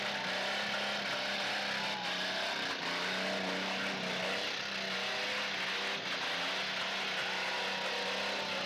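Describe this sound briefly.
Very loud car engine held at high revs while the car spins through doughnut manoeuvres, with tyres screeching over it.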